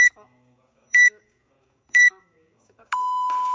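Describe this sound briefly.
Workout timer counting down.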